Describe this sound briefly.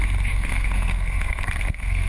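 Motorcycle riding at road speed: the engine's steady low rumble mixed with heavy wind rush on the microphone.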